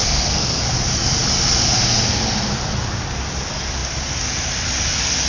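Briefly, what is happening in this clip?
Cars passing one after another on a street.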